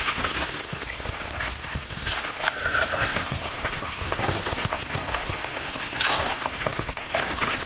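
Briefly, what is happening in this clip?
Full-suspension mountain bike on knobby Maxxis Minion DHF tyres riding fast along a dirt trail covered in dry leaves: a steady rush of tyres crunching through leaves, with many rattles and knocks from the bike over bumps.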